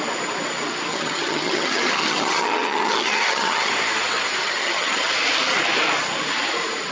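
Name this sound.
engine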